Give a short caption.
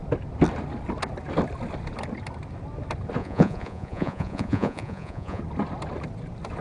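A wooden Venetian rowing boat under way: water splashing and slapping against the hull, with irregular sharp knocks and a steady rumble of wind on the microphone.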